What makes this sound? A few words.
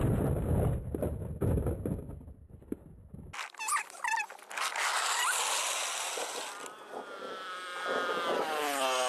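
toy truck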